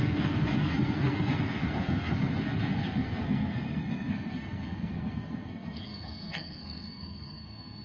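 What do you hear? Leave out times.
A long freight train of tarpaulin-covered open wagons rolling past, a steady rumble and rattle of steel wheels on rail.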